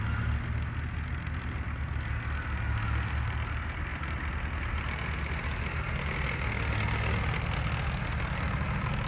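Tracked armoured vehicle driving past on a dirt road: its heavy engine runs steadily under a fine rattle of the tracks, growing a little louder about six and a half seconds in as it comes closest.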